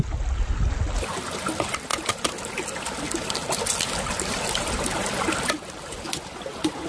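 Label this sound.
stream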